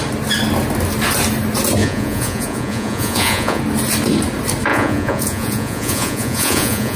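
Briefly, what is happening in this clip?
Cardboard box being cut and opened by hand.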